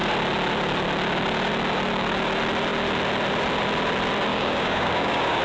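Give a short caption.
Racing kart engine heard from the driver's seat at speed.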